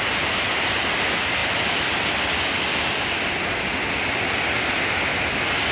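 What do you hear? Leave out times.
Heavy downpour pouring steadily onto a flooded road and the surroundings, a dense, even hiss of rain.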